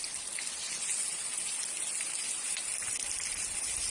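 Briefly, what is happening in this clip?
Heavy rain pouring down on a paved street, a steady hiss.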